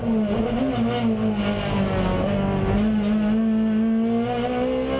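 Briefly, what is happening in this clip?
In-car sound of a touring race car's engine under hard acceleration: the pitch climbs and drops sharply at each upshift, rises slowly for a long stretch in a high gear down the straight.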